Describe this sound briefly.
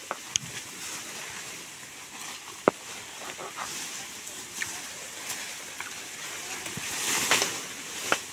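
Tall grass and leaves rustling and swishing as elephants push through, brushing against the animals and the recording phone.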